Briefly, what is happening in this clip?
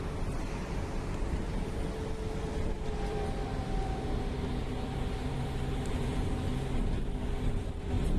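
Cabin sound of an Iveco Urbanway 18 articulated bus with a natural-gas (CNG) engine on the move: a steady engine and driveline whine over road rumble.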